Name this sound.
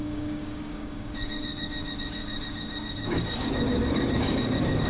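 train door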